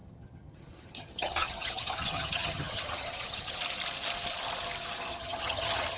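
Water poured in a steady stream into a cast-iron cauldron (kazan), starting about a second in and splashing loudly on the water already in the pot until it stops near the end.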